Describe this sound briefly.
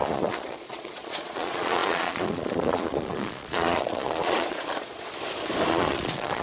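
Snowboard sliding and carving on packed snow: a scraping hiss that swells and fades several times as the board turns, mixed with wind noise on the microphone.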